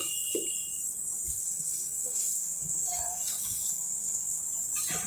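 Hands rubbing and mixing crumbly flour dough of maida, ghee and curd in a stainless steel bowl, a few soft scraping strokes, under a steady high-pitched whine.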